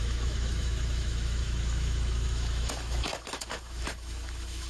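A car idles with a low steady hum, then about three seconds in its tyre rolls over long water-filled balloons and bursts them in a quick run of about six sharp pops within a second or so.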